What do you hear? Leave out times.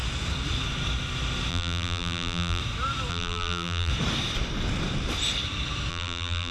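Kawasaki Ninja ZX-10R inline-four through an Akrapovic exhaust, under heavy wind noise.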